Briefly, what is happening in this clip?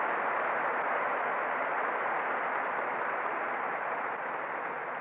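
Audience applauding.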